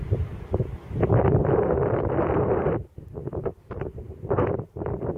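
Wind buffeting the microphone in uneven gusts, with a long loud gust from about one to three seconds in and a shorter one near the end.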